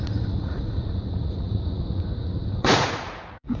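A single firecracker bang, sharp with a short fading tail, about three seconds in, over a steady low outdoor rumble.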